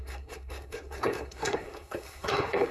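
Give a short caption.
Handling noise: scattered rubbing, scratching and clicks, with a few sharp knocks.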